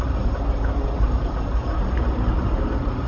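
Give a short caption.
Steady low rumble of a Mercedes-Benz car driving slowly in city traffic: engine and road noise heard inside the cabin through a dashcam microphone.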